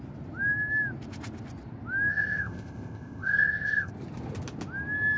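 A person whistling one short note over and over, about every second and a half, each note rising, holding and dropping away, to call an escaped pigeon back to the feed. A few short rattles of grain in a plastic feed dish come between the whistles.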